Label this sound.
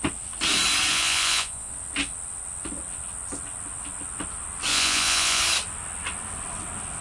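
drill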